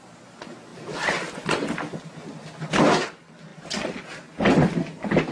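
A scattered series of wooden knocks and bumps from bedroom furniture being handled, with the loudest bang about two and a half seconds in. Short bursts of hiss at the start and near the end.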